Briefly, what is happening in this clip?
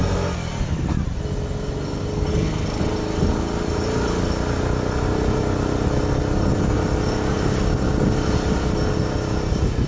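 Motorcycle engine running while riding, its pitch rising and falling as the bike speeds up and slows, over a low road and wind rumble.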